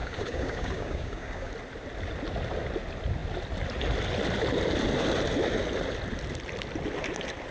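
Sea water washing and lapping against shore rocks, with wind rumbling on the microphone. The water swells louder about halfway through, and a few light clicks come near the end.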